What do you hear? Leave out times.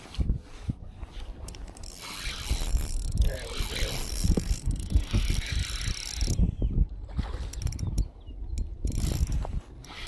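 Spinning reel being cranked, its drag ratcheting, while a hard-fighting fish is played on the line; wind rumbles on the microphone.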